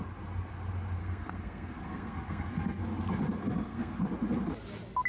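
Hankyu electric train running on the rails with a steady low hum. Past the middle comes a run of clacks as the wheels cross rail joints.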